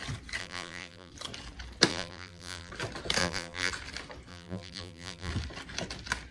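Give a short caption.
Rolling pizza cutter forced through a loaded pizza's crisp crust and toppings: a run of irregular crunches, crackles and clicks. The wheel is dull, so each stroke is a struggle.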